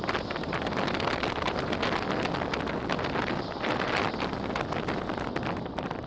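Wind buffeting the microphone of a camera on a moving motorcycle at road speed, over the low rumble of the bike's engine and tyres. The noise eases off a little near the end.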